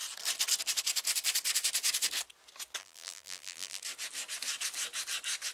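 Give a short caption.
Hand sanding with 180-grit sandpaper over cured polyester glazing putty on a car body panel, smoothing the filled repair.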